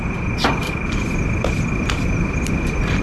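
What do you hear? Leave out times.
Wood fire crackling in a portable steel fire pit, with scattered sharp pops, over a steady high insect trill.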